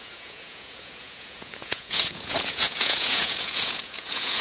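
A faint, steady high insect drone, then about two seconds in a click and a loud, irregular crinkling and rustling, like something being handled close to the microphone.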